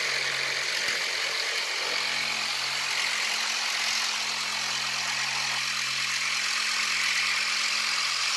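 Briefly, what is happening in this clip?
Electric jigsaw cutting a thin wooden knife-handle piece.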